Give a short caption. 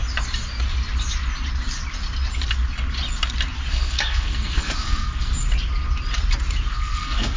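Light metallic clicks and scrapes of small engine parts and hand tools being handled as a part is worked into place by hand, over a steady low hum.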